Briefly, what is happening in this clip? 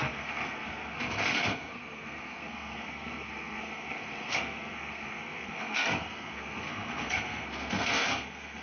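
JCB and Tata 200-class hydraulic excavators digging, their diesel engines running steadily under load, with repeated metallic clanks and knocks from buckets and boom linkages scattered irregularly through the dig.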